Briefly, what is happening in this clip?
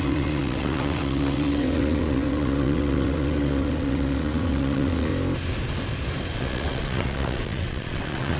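Motorcycle engine running at a steady pace with wind and road noise, heard from on the bike while riding.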